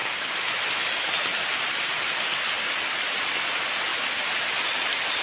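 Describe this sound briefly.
Steady rain falling through trees, an even hiss, with scattered sharper ticks of single drops.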